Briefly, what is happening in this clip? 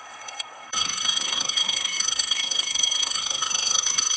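Railway level-crossing warning bell ringing as a high-pitched, steady electric tone.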